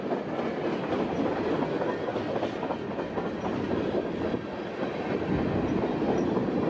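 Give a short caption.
A train rolling past close by, its steel wheels clattering on the rails in a continuous loud rumble that lasts throughout.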